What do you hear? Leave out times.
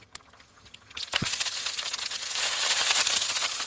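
Lumps of tree resin melting on a hot stone beside embers: light scattered crackles.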